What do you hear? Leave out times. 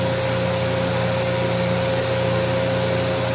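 A steady background hum and hiss with a constant mid-pitched tone, unchanging throughout: room or electrical noise, with no distinct events.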